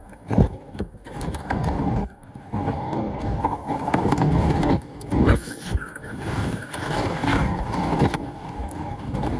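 Stunt scooter wheels rolling fast down a rough asphalt road: a steady rumble of wheels and wind, with a few sharp knocks from bumps in the surface.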